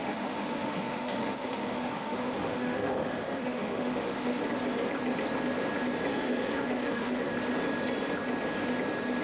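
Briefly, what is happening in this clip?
Horizontal pillow-pack flow-wrap packing machine running: a steady mechanical clatter from its pusher conveyor and sealing rollers, with a faint steady whine.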